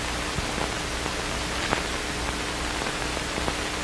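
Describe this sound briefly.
Low steady hiss of an old film soundtrack with nothing recorded on it, sprinkled with small clicks and pops, a few of them louder, over a faint steady hum.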